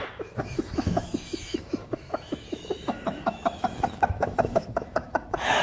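A man laughing hard. It opens with a sudden loud burst of laughter, then runs on as a rapid train of short laugh pulses, about five a second.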